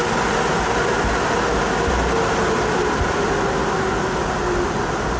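A BMW E90 sedan's engine running steadily, with a low rumble under an even hiss.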